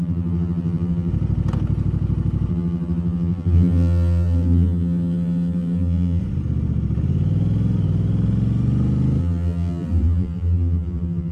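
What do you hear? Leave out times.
Aprilia RS 660 parallel-twin engine through a cheap aftermarket exhaust, pulling hard: the pitch climbs in long sweeps that are broken by sudden drops.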